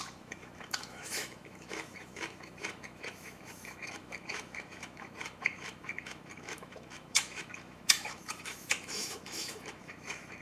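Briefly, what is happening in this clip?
Close-miked chewing and mouth smacking of mouthfuls of rice mixed with spicy marinated crab, with many sharp clicks throughout.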